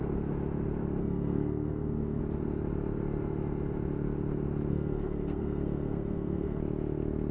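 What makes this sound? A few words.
motorcycle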